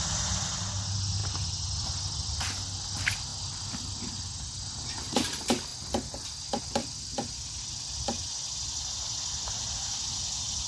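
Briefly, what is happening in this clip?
Steady high chirring of crickets and other insects.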